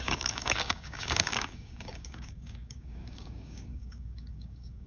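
Small jewelry packaging crinkling and tearing as a pair of stud earrings is unwrapped, in a busy burst that stops after about a second and a half. After that come a few faint light clicks of the earrings being handled.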